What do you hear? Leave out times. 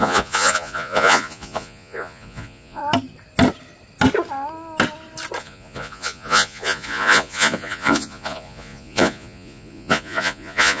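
Bamboo being chopped with a blade.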